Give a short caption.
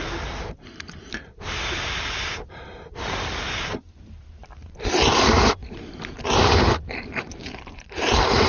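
Close-miked slurping and chewing of instant ramyeon noodles with sausage slices and kimchi.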